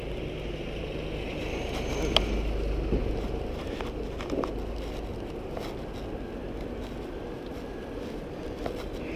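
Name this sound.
bicycle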